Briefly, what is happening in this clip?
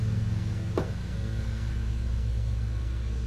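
A steady, loud low mechanical hum, like a motor running.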